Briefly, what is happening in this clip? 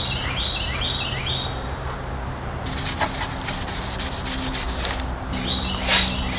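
Hand-sanding a varnished wooden hatch frame with an abrasive pad, scuffing the varnish between coats.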